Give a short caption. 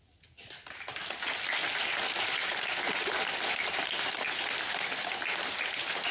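Audience applauding.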